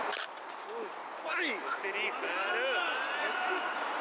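A single sharp crack as the cricket ball meets the batter, bat on ball, followed by several players shouting.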